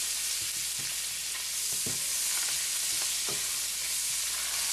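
Butter melting and sizzling steadily in a frying pan of hot oil, flour and burger drippings, the start of a pan gravy, with a few soft knocks now and then.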